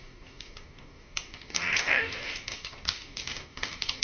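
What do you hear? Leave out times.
A mystery-bag wrapper crinkling and clicking as it is handled and opened. A child hums briefly.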